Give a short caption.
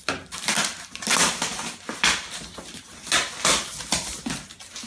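Packing tape being slit and ripped off a large cardboard box and the stiff cardboard flaps pulled open.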